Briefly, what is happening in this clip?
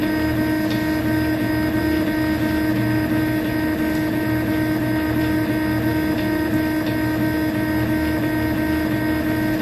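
Original Prusa i3 MK3 3D printer humming steadily with a constant tone while its print head stands still.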